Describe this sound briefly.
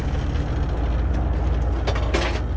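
Steady drone of a small fishing boat's engine and longline hauler running while the longline is hauled aboard.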